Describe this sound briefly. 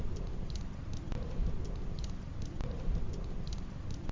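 Wood fire crackling in a fireplace, with frequent sharp pops and snaps over a low, steady rumble of storm wind.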